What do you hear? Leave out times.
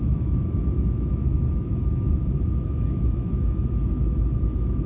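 Airliner cabin noise in flight: a steady low roar with a thin, steady whine held throughout.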